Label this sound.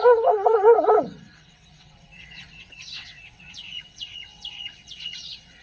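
dog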